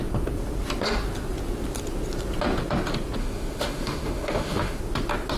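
LEGO pieces being handled and pressed onto a model: irregular small plastic clicks and taps, the loudest about half a second in and just before and after two and a half seconds in.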